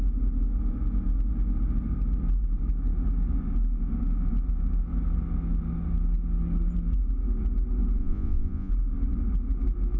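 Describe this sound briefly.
2003 Daihatsu Terios engine and road noise heard from inside the cabin on the move, a steady low rumble.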